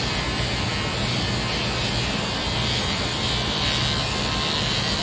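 Electric hair clippers buzzing steadily as they cut a man's short hair.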